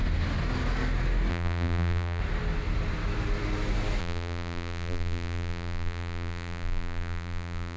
Ln., Sec., Nanjing E. Rd., Songshan Dist. - Traditional markets
Taipei City, Taiwan, 29 October